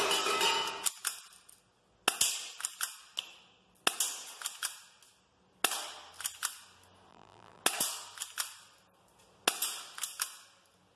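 Crosman GFM311 Colt 1911 full-metal spring airsoft pistol being fired shot after shot, about six times, roughly every two seconds. Each shot is a quick cluster of sharp metallic clicks and snaps, and the slide is pulled back by hand to cock the spring before each shot.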